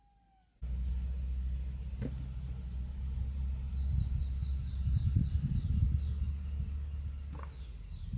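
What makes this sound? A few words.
rooster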